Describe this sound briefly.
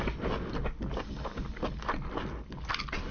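Close-up eating of whole octopus in chili-oil sauce.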